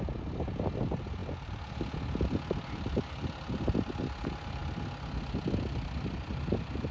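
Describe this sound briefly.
A diesel coal train approaching, with a low rumble and gusty buffeting for most of the time.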